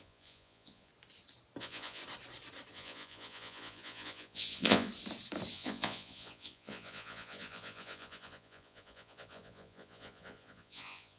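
Felt-tip Sharpie marker scribbling back and forth on paper as a picture is colored in, in spells of rapid scratchy strokes. About halfway through there is a louder, brief rustle and knock of handling.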